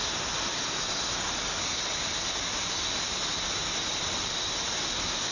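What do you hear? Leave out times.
Steady, even rush of a clear mountain river flowing over rocks.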